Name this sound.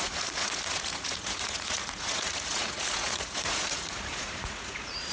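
leaf litter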